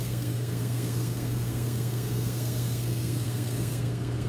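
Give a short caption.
Shoe-repair finishing machine running with a steady motor hum while a freshly glued rubber heel is held against its trimming cutter and sanding wheels; the rasp of the cutting and sanding comes and goes as the shoe is pressed on and eased off.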